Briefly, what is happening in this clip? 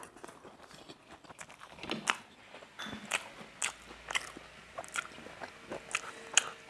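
Close-miked chewing of a mouthful of food, with many short wet mouth clicks and smacks.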